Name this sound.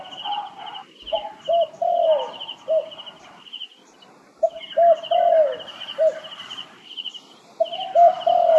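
dove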